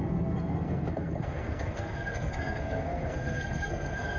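Miniature railway train cars rolling on the rails, with steady wheel clatter and rumble. A steady high-pitched squeal from the wheels on the curving track grows stronger about halfway through.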